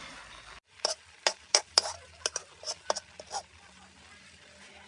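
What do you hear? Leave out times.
Scattered clicks and pops.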